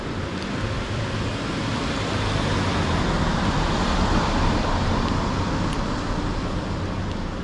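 A car passing: a broad rumble and hiss that swells to its loudest about three and a half to four and a half seconds in, then eases off, over a steady low hum.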